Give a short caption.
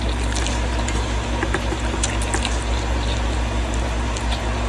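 Mouth sounds of eating spicy noodles: noodles drawn into the mouth and chewed, with scattered short wet smacks and clicks, over a steady low hum.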